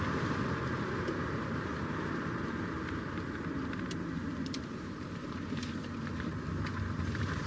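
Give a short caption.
Car driving.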